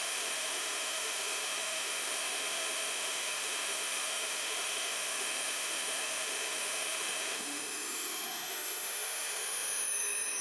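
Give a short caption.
1962 AiResearch GTP 70-19 gas turbine running at speed: a loud, steady jet rush with a high whine.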